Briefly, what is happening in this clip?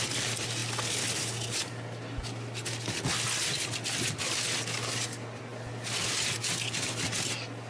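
Irregular rustling and tearing of pothos leaves and stems as yellowed leaves are plucked off potted plants, with a couple of sharp snaps. A steady low hum runs underneath.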